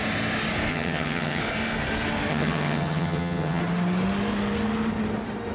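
Off-road 4x4 engine running under load while towing another SUV through sand on a strap; its pitch drops about two and a half seconds in, then climbs back up.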